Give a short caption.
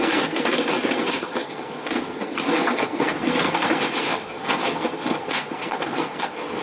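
Irregular rustling, scratching and light clicking of paper and small craft supplies being rummaged through and handled.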